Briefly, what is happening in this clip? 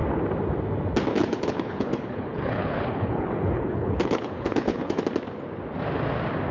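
Fireworks display: aerial shells booming in a continuous heavy rumble.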